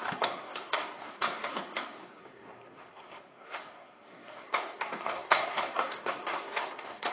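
Irregular small metal clicks and taps from a bolt and nut being handled and turned by hand in a fitting on an aluminium wing tube. The clicks thin out for a couple of seconds in the middle.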